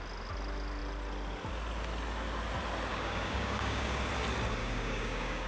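Volkswagen T-Roc SUV with its 2.0 TDI diesel engine driving by at low speed: a steady low engine hum with tyre noise.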